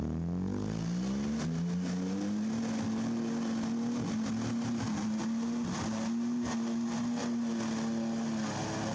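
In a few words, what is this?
SUV engine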